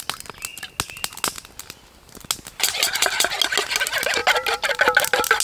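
A wooden stick beating egg in a metal camping pot, for an egg wash. A few scattered taps come first; about halfway in it becomes a fast, continuous clatter against the pot, which rings with each stroke.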